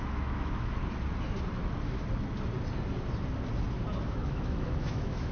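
Street ambience: a steady low rumble of road traffic with faint voices of passers-by and a few light clicks.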